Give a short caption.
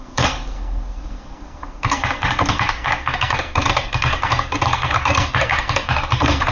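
Typing on an Epomaker SK61 60% mechanical keyboard.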